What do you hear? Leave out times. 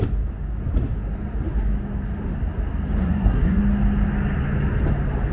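Local passenger multiple-unit train passing close on the adjacent track: a steady rumble of wheels on rail.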